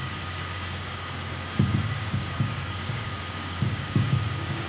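Steady electrical hum, with soft low knocks and rubs of a marker writing on a whiteboard in two short clusters, about two and four seconds in.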